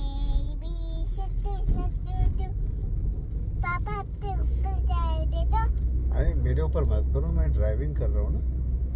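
A young girl's voice singing and chattering without clear words, over the steady low rumble of a car heard from inside the cabin. The rumble grows louder about halfway through.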